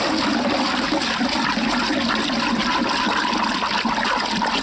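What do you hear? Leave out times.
Water rushing and sloshing in a barrel as it is stirred by hand and with a wooden stick into a vortex.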